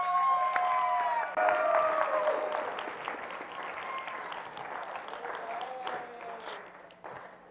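An audience applauding a speaker's introduction, loudest at first and tapering off until it fades out near the end, with a few long drawn-out cheering calls from the crowd in the first few seconds.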